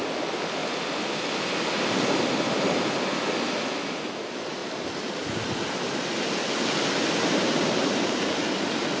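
Sea surf washing onto the beach, a steady rush of waves that swells and eases, with some wind.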